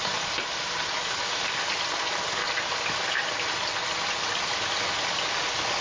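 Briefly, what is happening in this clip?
Sweet potato wedges sizzling steadily in very hot oil in a stainless steel pan, with a few short clicks and scrapes as a fork and wooden spatula turn the pieces.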